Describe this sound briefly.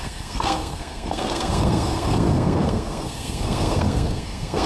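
Mountain bike riding fast down a dirt forest trail: continuous rumble of tyres on the ground, with the bike rattling and knocking over bumps and swelling and easing as the terrain changes.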